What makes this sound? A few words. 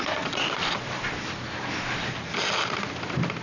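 fabric rustling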